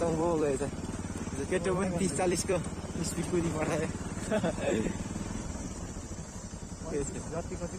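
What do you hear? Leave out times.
Motorcycle engine running at low speed on a rough dirt track, a steady low hum throughout. A voice comes in over it in several short stretches.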